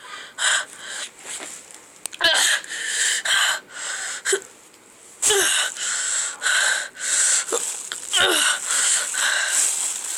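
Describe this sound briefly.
A person's breathy, wheezing sounds close to the microphone, in short, irregular bursts with pauses between, a few of them ending in quick downward sweeps.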